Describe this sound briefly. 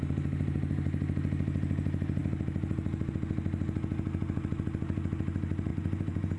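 Yamaha R15's single-cylinder four-stroke engine, just started, running through an Akrapovic aftermarket exhaust.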